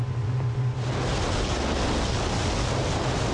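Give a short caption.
Mercury Optimax two-stroke outboard running at cruising speed, a steady whining engine note under the rush of wind and water on the microphone.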